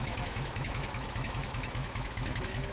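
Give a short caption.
Harley-Davidson V-twin motorcycle idling through an extra-long fishtail exhaust, a steady rapid pulse of firing strokes.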